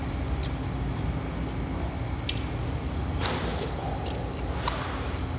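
Eating sounds from a forkful of chili spaghetti: a plastic fork scraping in a paper food boat with a few soft clicks, and a wet mouthful taken and chewed about three and a half seconds in. A steady low hum runs underneath.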